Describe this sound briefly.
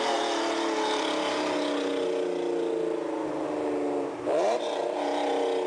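Supercharged Honda NSX V6 with a GTone F1 V5.1 aftermarket exhaust accelerating hard from a launch.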